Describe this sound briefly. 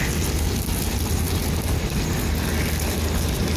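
Open wood fire burning under a lidded pan of mussels, with faint scattered crackles over a low steady rumble.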